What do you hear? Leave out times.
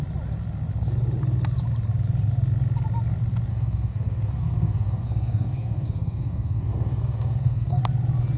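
Outdoor ambience.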